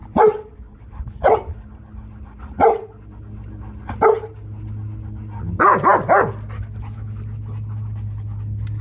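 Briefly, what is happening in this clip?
German Shepherd giving play barks at a young Boerboel.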